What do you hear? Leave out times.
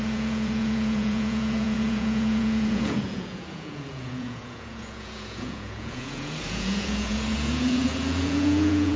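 Garbage truck's diesel engine running at steady high revs.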